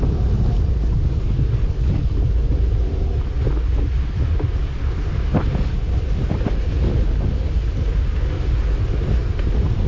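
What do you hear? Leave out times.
Wind buffeting a GoPro microphone on a moving bicycle: a loud, steady low rumble, broken by scattered clicks and knocks.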